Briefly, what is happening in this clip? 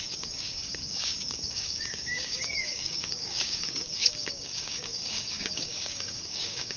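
A steady, high-pitched chorus of insects, with short bird chirps now and then.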